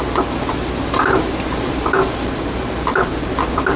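Metal tongs clicking lightly against a mesh strainer basket while spinach is blanched in broth: a few faint, separate clicks, roughly one a second.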